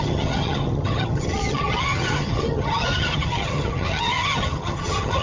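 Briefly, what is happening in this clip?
Electric motor and gears of an RC rock-crawler truck whining, the pitch rising and falling as the throttle is worked, over a steady low rumble.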